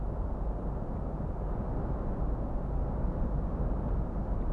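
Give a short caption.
Steady engine and road rumble heard inside the cab of a Scania R450 truck on the move, its 13-litre straight-six under way.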